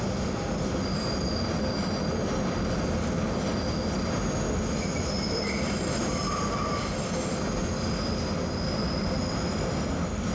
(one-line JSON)
{"date": "2010-09-07 14:15:00", "description": "Trains and pigeons in Queens, New York.", "latitude": "40.75", "longitude": "-73.94", "altitude": "4", "timezone": "Europe/Berlin"}